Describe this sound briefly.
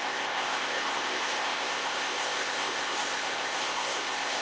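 Gas blowtorch flame hissing steadily while played against a wooden board.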